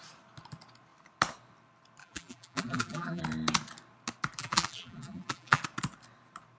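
Keystrokes on a computer keyboard, typing a line of code in quick irregular clicks, with a brief murmured voice about two and a half seconds in.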